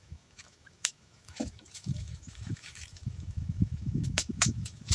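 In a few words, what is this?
hammer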